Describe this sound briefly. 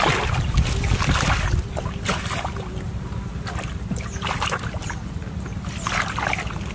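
Hands digging and groping in shallow muddy water, sloshing and squelching through wet mud in irregular bursts.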